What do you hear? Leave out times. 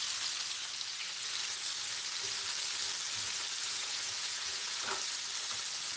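Fish frying in hot oil.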